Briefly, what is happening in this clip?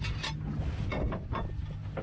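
Spoons and small bowls clinking, and a spoon scraping rice from a metal pot as a meal is served out: many short, sharp clinks in quick succession. The boat's engine runs with a low, steady hum underneath.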